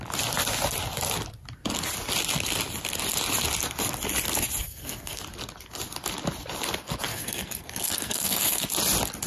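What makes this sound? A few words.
plastic bag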